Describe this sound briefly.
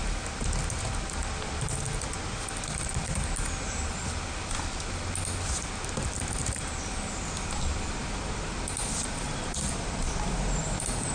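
Typing on a computer keyboard: irregular runs of keystroke clicks while payment card details are entered.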